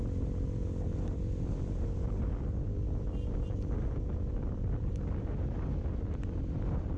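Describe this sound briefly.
Wind rushing over the microphone of a moving motorcycle, with the engine's steady drone underneath.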